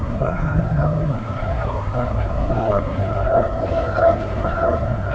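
Gulls calling repeatedly, short rising-and-falling cries about two a second, over a low steady rumble.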